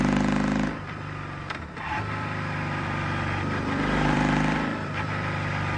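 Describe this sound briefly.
BMW R1100R's flat-twin boxer engine under way, picked up close from under the seat.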